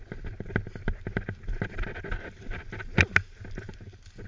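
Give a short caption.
Running footsteps crunching through dry leaf litter and undergrowth, with rustling of kit and the head-mounted camera, in a dense run of irregular crackles over a low rumble.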